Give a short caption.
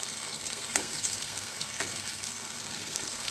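Sliced onions sizzling steadily in hot oil in a kadai, stirred with a metal ladle that clinks sharply against the pan a few times.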